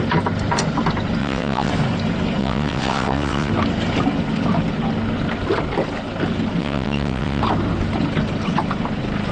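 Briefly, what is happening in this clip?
A boat's engine idling with a steady low hum under wind and water noise, with scattered sharp clicks and knocks.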